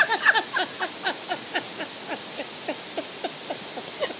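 Two people laughing hard together: a quick run of short, falling 'ha' sounds at several pitches.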